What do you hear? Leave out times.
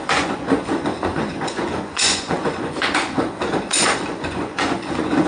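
Beko WTK104121W front-loading washing machine tumbling its load during the Anti Allergy cycle.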